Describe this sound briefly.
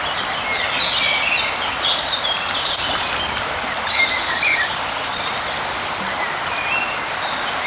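Birds singing and chirping over the steady rush of flowing river water.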